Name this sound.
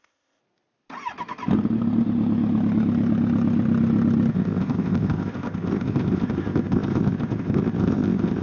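motorcycle engine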